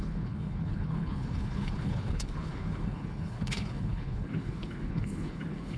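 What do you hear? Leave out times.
Steady road and engine rumble inside a moving car's cabin, with a few faint clicks.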